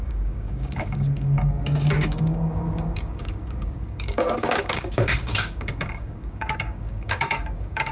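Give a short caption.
Combination pliers working on a wire clothes hanger to cut off a short piece: sharp metallic clicks and clinks of the jaws on the wire.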